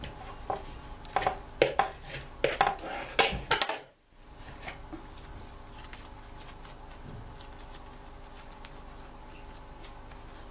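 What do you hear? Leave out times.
Aluminium baking tray knocked and clattered as hands set dough into it.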